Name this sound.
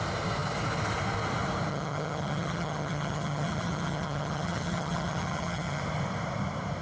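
airplane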